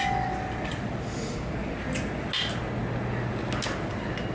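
Stainless steel dishes clinking: a clink near the start that rings briefly, a sharper one about two and a half seconds in, and a lighter one a second later.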